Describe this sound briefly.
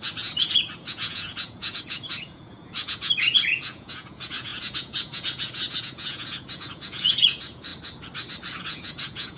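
Sooty-headed bulbuls calling.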